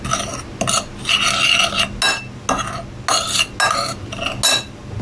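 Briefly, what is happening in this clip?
Metal spoon stirring dry sugar, powdered sugar and cinnamon in a bowl.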